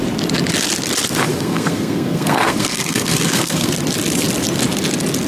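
A clear plastic food wrapper crinkling as it is handled and opened, in a quick run of crackles with one louder crinkle about two and a half seconds in.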